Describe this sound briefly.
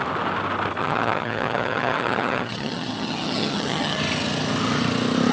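Motorcycles and scooters running along a road, heard from a moving vehicle.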